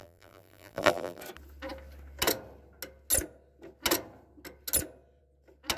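Sharp metal clicks and clanks of wrenches on the nuts and hardware of a Case Ingersoll garden tractor's PTO clutch, about ten irregular hits, the loudest about half a second in.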